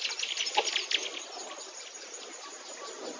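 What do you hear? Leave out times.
Birds chirping and trilling in a busy chorus, with a thin high-pitched steady note coming and going above them.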